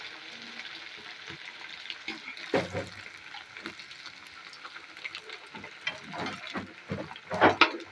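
Battered chicken drumsticks deep-frying in hot oil in a metal wok, a steady sizzle. A slotted metal spoon stirs them, knocking once about two and a half seconds in and scraping and clattering against the pan several times near the end.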